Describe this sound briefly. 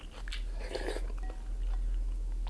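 Close-up eating of pea soup from a wooden spoon.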